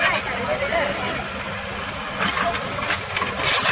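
An engine running steadily with a low hum, under people's voices calling out, with a few sharp noisy bursts about two and a half seconds in and again near the end.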